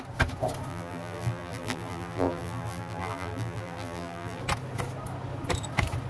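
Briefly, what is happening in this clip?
Light plastic clicks and knocks as the casing, grille and fan housings of a mini portable cooler are handled and pulled apart, over a steady low hum.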